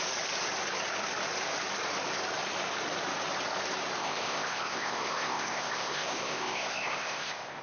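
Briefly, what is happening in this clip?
Water jets of an acrylic double massage bathtub running, with the filled tub's water churning and bubbling.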